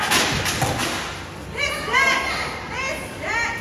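Children's voices shouting a quick run of short, high-pitched cries that rise and fall, in a large, echoing hall. About half a second in there is a brief burst of noise.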